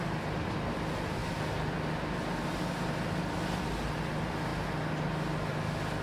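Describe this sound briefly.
Tour boat's engine running steadily under way: a constant low hum with an even rush of wind and water over it.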